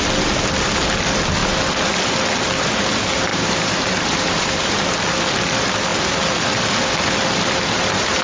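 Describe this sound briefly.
Steady rain falling, a dense patter of drops, with a faint steady tone running underneath.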